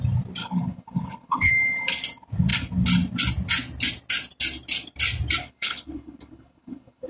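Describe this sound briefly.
Vacuum cleaner motor being taken apart by hand: dull knocks and rubbing of the housing and parts.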